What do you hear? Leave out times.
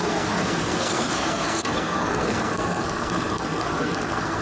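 Chicken sizzling on a wire-mesh grill over charcoal: a steady, even crackle.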